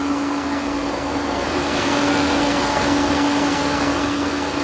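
Peugeot 406's electric radiator cooling fan running with the engine on: a steady hum and rush of air that grows louder about two seconds in. The fan is being checked for both of its speeds, and its high speed works normally.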